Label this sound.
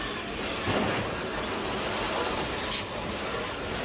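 mesh welding machine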